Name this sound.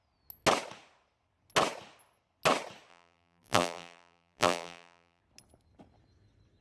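handgun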